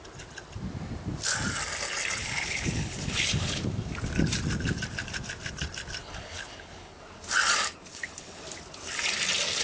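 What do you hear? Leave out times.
Water from a garden-hose spray gun gushing into and over a brass Trangia spirit burner and splashing off it, coming in several bursts as the burner is rinsed out with clean water.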